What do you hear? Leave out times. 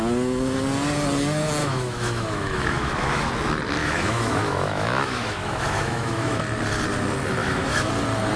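Kawasaki KDX 125 two-stroke dirt bike engine revving hard, its pitch rising and falling over and over as the rider accelerates out of corners and shifts gears.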